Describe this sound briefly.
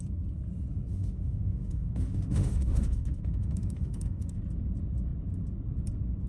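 Car driving along a city street: a steady low rumble of engine and tyres.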